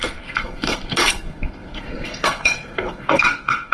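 Steel knife and fork clinking and scraping against a ceramic plate while lifting cooked fish off the bone: a dozen or so irregular, sharp clinks with a short ring.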